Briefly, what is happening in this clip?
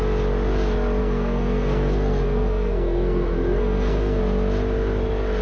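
An off-road vehicle's engine running under changing throttle, its pitch rising and falling over a steady low rumble.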